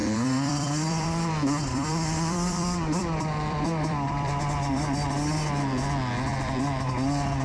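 Two-stroke single-cylinder engine of a Kawasaki KX85 dirt bike under way: it revs up about half a second in, then holds fairly steady revs with small rises and dips.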